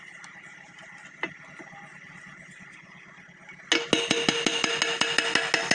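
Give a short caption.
Scattered sharp metal clinks of hand tools on a tractor front-axle housing as the pinion housing is fitted and bolted up.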